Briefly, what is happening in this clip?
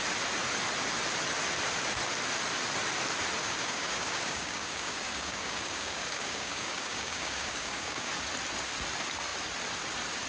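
Steady summer rain falling on forest leaves, a constant patter with a few louder single drops now and then.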